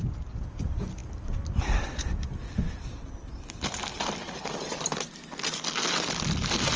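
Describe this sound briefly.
Hexagonal honeycomb kraft-paper wrapping being torn and pulled off a paddleboard.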